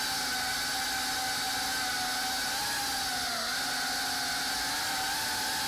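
FPV quadcopter's brushless motors and propellers whining steadily and loudly, recorded up close by its onboard camera; the pitch dips briefly a little past halfway, then comes back.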